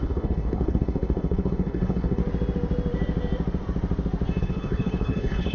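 Bajaj Pulsar RS200's single-cylinder engine idling, a steady rapid low pulsing.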